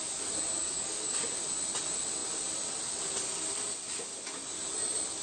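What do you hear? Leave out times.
Factory-floor machinery noise in a robotic car-body assembly cell: ABB industrial robots and their tooling running with a steady hiss and hum.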